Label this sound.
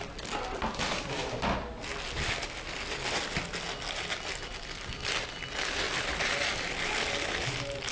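plastic bag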